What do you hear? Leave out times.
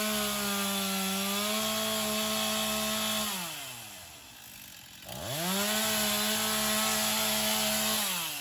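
Gas chainsaw's two-stroke engine running at high revs.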